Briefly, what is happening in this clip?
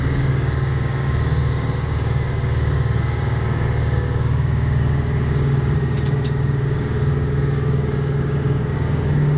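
Yamaha UF-30 boat's engine running steadily under way, a constant low drone heard inside the wheelhouse.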